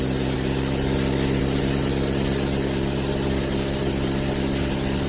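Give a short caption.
Car engine running steadily.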